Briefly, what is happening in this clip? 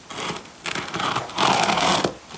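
An open scissor blade drawn along the packing-tape seam of a cardboard laptop box, slitting the tape in irregular scratchy strokes.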